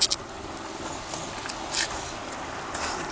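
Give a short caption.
Machete blades clacking together a few times.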